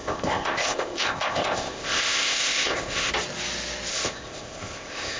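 Handling noises from a metal box fan being turned around on a workbench: a series of knocks and clicks from its cabinet and plastic grille, with a scraping rub about two seconds in.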